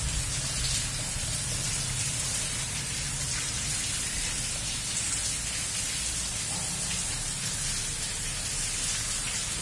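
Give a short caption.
Steady rain falling, an even hiss over a low rumble.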